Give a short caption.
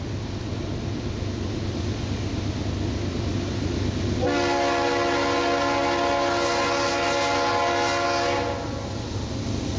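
Freight locomotive's multi-note air horn sounding for a road crossing: one long blast, a short pause.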